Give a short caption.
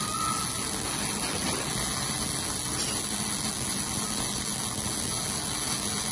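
Electric arc welding: the arc hisses and crackles steadily as a continuous bead is laid, with no break.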